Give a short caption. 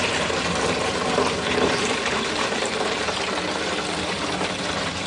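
Old engine coolant pouring from a drain pan through a funnel into a plastic gallon jug. The liquid splashes steadily into the jug.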